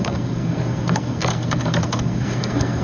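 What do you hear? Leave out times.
Typing on a computer keyboard: a run of quick, irregular key clicks, over a low steady hum.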